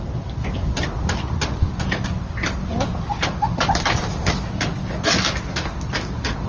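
Backyard hens pecking at wood-chip litter, a scatter of sharp ticks with one louder peck a little past the middle, and a few soft, short hen calls about halfway through.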